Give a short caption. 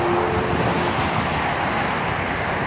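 Steady outdoor rush of wind and distant city traffic.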